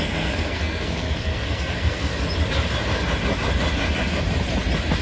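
Freight train cars (covered hoppers and boxcars) rolling steadily past, their steel wheels running on the rails with a continuous low rumble.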